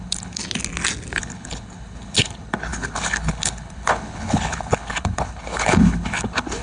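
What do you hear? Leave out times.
Slime being squeezed out of a rubber balloon and piled onto more slime: irregular sticky crackles, squelches and pops.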